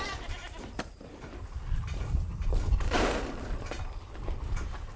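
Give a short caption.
Several goats bleating again and again, calling one after another, some calls with a wavering pitch.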